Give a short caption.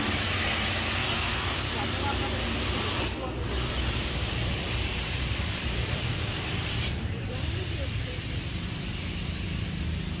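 Heavy truck diesel engine running steadily.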